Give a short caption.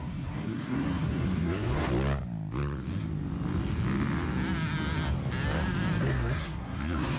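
Motocross dirt bike engines revving hard and easing off over and over, their pitch rising and falling as the bikes ride the dirt track and take a jump.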